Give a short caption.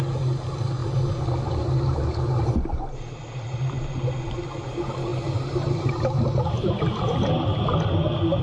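Muffled underwater sound from a submerged microphone: a steady low rumble.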